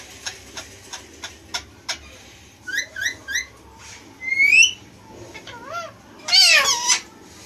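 Indian ringneck parakeets calling: a run of sharp clicks over the first two seconds, then three short rising chirps and a single rising whistle. Near the end comes the loudest sound, a wavering cat-like meow imitation.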